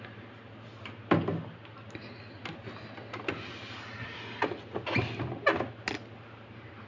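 Plastic clicks and knocks from the Usha Janome Stitch Magic sewing machine's body and parts being handled, about eight in all, the loudest about a second in. A faint steady low hum runs underneath.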